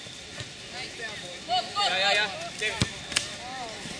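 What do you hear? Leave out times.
Outdoor soccer match sound: scattered shouts and voices of players and spectators over a steady open-air background.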